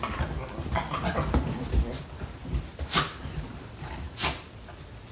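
Small white terrier making short dog noises: a cluster at first, then three short, sharp sounds about a second apart, quieter towards the end.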